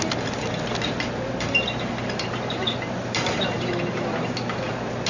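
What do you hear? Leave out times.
A fork beating raw eggs in a glass baking dish, with irregular sharp clinks of the fork against the glass. A steady low hum runs underneath.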